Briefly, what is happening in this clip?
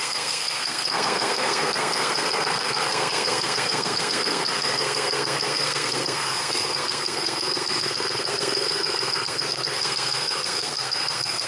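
An insect trilling steadily at a high pitch, a fast, even pulse without a break.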